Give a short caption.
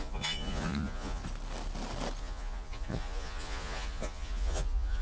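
Compost being dug out through a cut in a plastic grow bag: scattered scraping, rustling and light clinks of a small tool.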